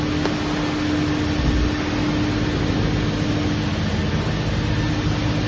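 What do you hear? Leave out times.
Steady hum and hiss of self-serve car wash equipment while the foam brush is running, with a few faint clicks.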